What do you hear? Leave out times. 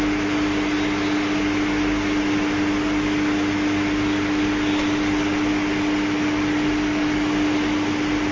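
A small electric motor running steadily: an even hum under a constant hiss.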